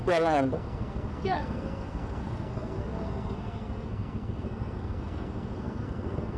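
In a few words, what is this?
motorcycle engine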